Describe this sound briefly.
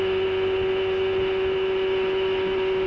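Tow boat's engine droning at a steady pitch.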